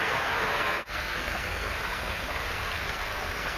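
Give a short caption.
Small rocky creek flowing over stones, a steady rush of running water.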